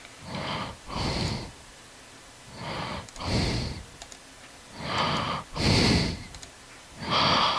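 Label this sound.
breathing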